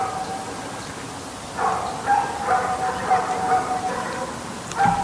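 A dog barking in short repeated bursts, about two a second, in two runs with a brief pause between. A faint steady high tone runs underneath.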